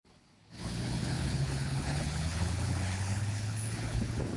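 Nissan Safari 4WD engine running with a low, steady drone as the vehicle drives through shallow river water, with water splashing around the tyres. The sound drops out for about half a second near the start.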